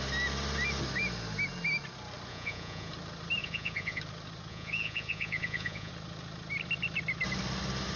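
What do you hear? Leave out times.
Small birds chirping over and over, with a vehicle engine running low underneath.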